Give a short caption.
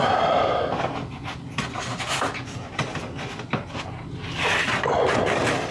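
A person breathing hard while reaching and rummaging for something on a shelf: scattered rustles and small knocks.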